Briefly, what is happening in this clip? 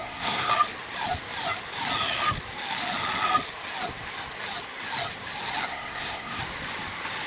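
Wood being turned on a lathe: a turning tool cutting into the spinning wood, giving an irregular, rasping scrape made of many quick strokes.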